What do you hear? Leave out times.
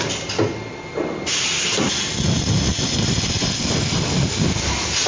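Fully automatic laser saw segment welding machine welding segments onto a steel saw blade core.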